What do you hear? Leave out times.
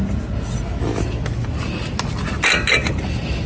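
Hand tools on a car's front suspension bolts: scattered sharp metal clinks and scrapes of a socket wrench and a long extension bar.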